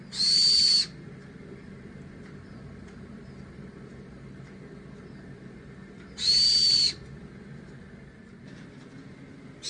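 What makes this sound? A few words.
bird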